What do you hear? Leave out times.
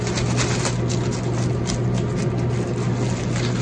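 A fish scaler scraping the scales off a Japanese sea bream inside a plastic bag: quick rasping strokes with crinkling plastic.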